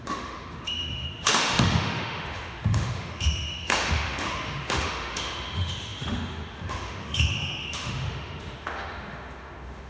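Badminton rally: a string of sharp racket strikes on the shuttlecock, roughly one every half second to second, with sneakers squeaking and feet thudding on the wooden court floor. The hits die away near the end.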